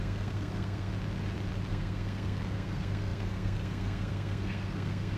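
Steady hiss and low hum of an old film soundtrack, with no clear sound of the type being set.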